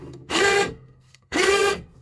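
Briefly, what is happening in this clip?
A horn sounding.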